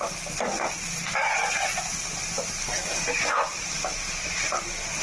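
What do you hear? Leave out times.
Onions, green chillies and curry leaves sizzling in oil in a steel pan while a metal spatula stirs through them, scraping and clacking against the pan at irregular intervals over a steady sizzle. The ginger-garlic paste is being fried in until its raw smell is gone.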